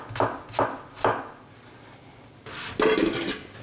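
A chef's knife dices apple on a plastic cutting board in four quick, even strokes, about two and a half a second. After a short pause there is a brief, louder noise about three seconds in.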